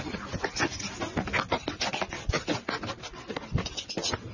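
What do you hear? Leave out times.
Irregular rustling, scuffling and thumps on bedding as a cat pounces and scrambles over a blanket.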